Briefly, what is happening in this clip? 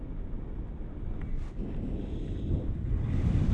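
Wind buffeting the microphone of a camera held out from a tandem paraglider in flight.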